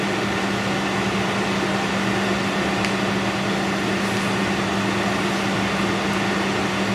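Steady background hum and hiss with a low held tone, like a fan or air-handling unit running, with one faint tick about two and a half seconds in.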